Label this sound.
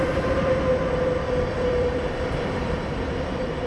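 freight train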